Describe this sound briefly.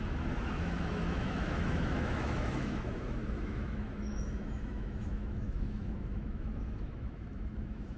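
City street traffic: a steady hum of cars idling and passing.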